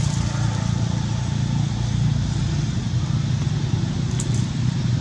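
Steady low hum of a running engine, with two brief high crackles, one just after the start and one near the end.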